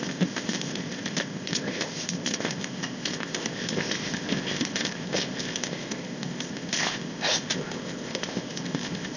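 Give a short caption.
Wood campfire crackling, with many scattered sharp snaps, mixed with close handling of a pan and utensils over the fire.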